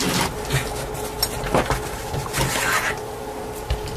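Small clicks and scrapes of hand tools prying at the opened iPhone 3GS and being set down and picked up, with one sharp click about two seconds in. It is the sound of working at a stuck part inside the phone.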